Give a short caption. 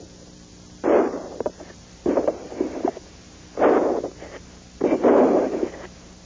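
Shuttle cockpit communications audio during ascent.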